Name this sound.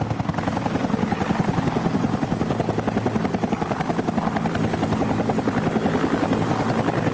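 helicopter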